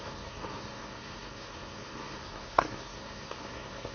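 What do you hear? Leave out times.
Scattered clicks and knocks over a steady hiss.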